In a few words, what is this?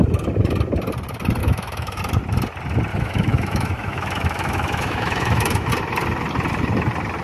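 tractor engine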